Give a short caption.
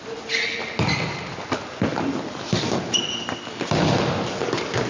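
Live futsal play on an indoor hard court: the ball is kicked and bounces on the floor again and again at irregular intervals, with players shouting to each other, all echoing in a large sports hall.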